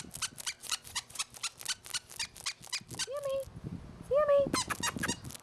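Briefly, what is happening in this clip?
A small dog chewing a squeaky toy.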